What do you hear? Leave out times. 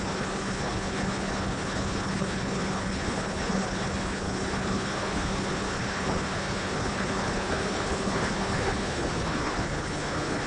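Battery-powered electric motor and propeller of a radio-controlled model aircraft, heard close up on board: a steady whine over wind rush.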